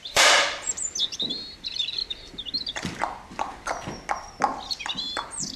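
Songbirds chirping and twittering over an even clip-clop of horse hooves, with one sharp loud hit about half a second in.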